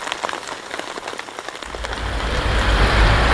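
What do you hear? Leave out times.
Road traffic on a busy highway: a steady wash of passing vehicles with a deep low rumble.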